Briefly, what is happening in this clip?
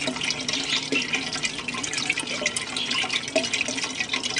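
Small ceramic garden fountain running: water welling over its top and splashing into its glazed basin, a steady trickle flecked with many small drips.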